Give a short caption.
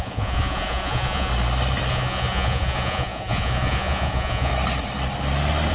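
Diesel farm tractor engine running steadily under load as it pulls a trailer heavily loaded with logs.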